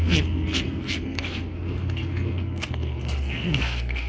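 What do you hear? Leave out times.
Close-up eating sounds: chewing and biting with scattered small clicks and scrapes, over a steady low hum.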